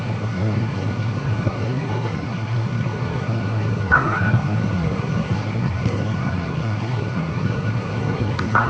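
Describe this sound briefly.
Steady low hum of lecture-hall room noise.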